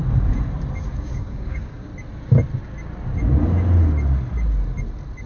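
Car running, a steady low rumble, with a single knock about two and a half seconds in and a stronger stretch of rumble soon after.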